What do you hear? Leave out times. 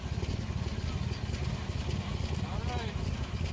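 Cobra-style roadster's V8 running at a low, loping idle through its side-mounted exhaust pipes. The engine note swells a couple of times as the car eases forward to pull out.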